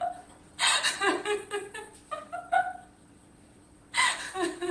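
A woman laughing hard: a breathy burst about a second in that trails off in short pitched gasps, and another burst of laughter near the end.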